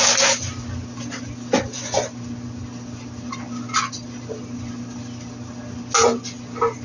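Flat-head screwdriver working at a rusted screw on a metal electrical box: a short rasping scrape, then scattered sharp metallic clicks and clinks, the loudest about five and a half seconds in. The screw is too rusted to come out. A steady low hum runs underneath.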